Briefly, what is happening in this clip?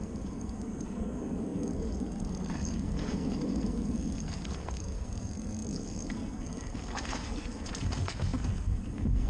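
Handling sounds in a fishing kayak on the water: scattered clicks and light knocks over a steady low rumble.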